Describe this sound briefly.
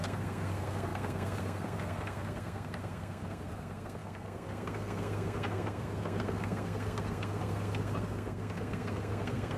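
Snowplow locomotive driving through deep snow: a steady low engine drone under the rushing noise of snow being thrown off the plow.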